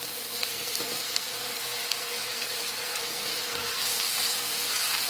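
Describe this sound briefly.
Chopped onions, garlic and tomato paste sizzling in hot oil in an electric cook pot.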